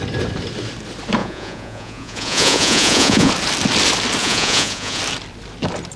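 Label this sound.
plastic bag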